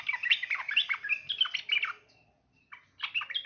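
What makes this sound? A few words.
bulbul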